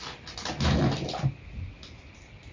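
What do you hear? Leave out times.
Wrapping paper crinkling and rustling in irregular crackles as it is folded around a small box.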